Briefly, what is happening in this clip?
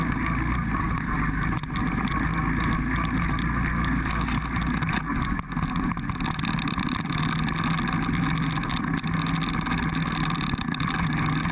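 Quad bike (ATV) engine running close up while the bike is ridden over rough grass.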